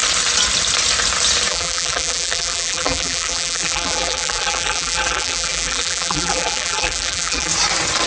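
Chopped onions sizzling in hot oil in a steel kadai, stirred and scraped with a metal slotted spatula that clicks against the pan now and then. The onions are being fried until lightly browned.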